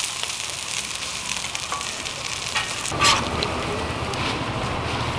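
A thin Korean vegetable pancake (jeon) sizzling and crackling in oil on a flat-top griddle. A metal spatula scrapes under it about three seconds in to lift and flip it, and there is a sharp tap near the end.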